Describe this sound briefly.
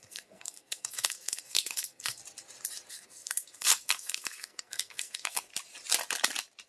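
A foil Pokémon booster pack being torn open and its wrapper handled.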